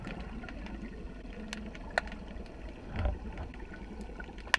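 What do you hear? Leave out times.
Muffled underwater sound picked up by a camera in its housing.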